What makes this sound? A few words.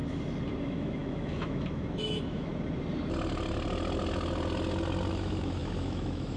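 diesel engine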